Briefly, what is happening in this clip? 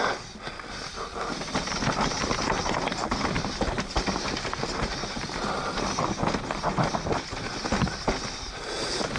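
Mountain bike riding fast down a dirt trail: tyres rolling over loose ground and the bike rattling over bumps, with wind noise on the microphone.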